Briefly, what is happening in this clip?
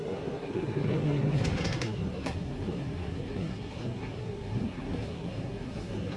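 Streetcar running along its track, heard from on board: a steady low motor hum that shifts in pitch.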